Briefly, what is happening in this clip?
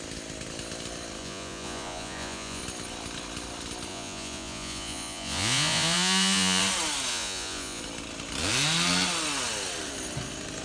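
Chainsaw running steadily.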